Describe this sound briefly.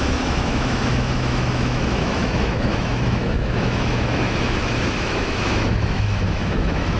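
Wind rushing over the onboard camera microphone of an Art-Tech Diamond 2500 electric RC glider in flight, loud and steady, with a low hum from its spinning propeller and electric motor.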